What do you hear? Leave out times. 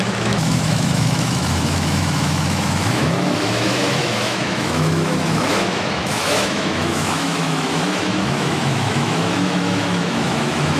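Monster truck engines running loud and revving hard.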